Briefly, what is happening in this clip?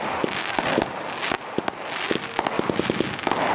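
Class C consumer fireworks going off in quick succession, a dense run of sharp cracks and bangs as shells launch and burst.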